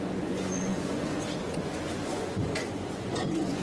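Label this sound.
elevator door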